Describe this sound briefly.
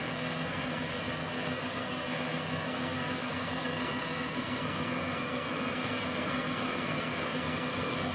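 John Deere S790 and S690 combines harvesting wheat: a steady drone of diesel engines and threshing machinery that grows gradually louder as the lead combine comes closer.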